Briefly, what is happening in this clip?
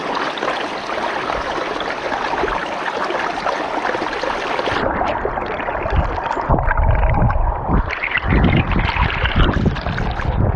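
Muddy river water rushing and gurgling over rocks, heard from a camera at the waterline.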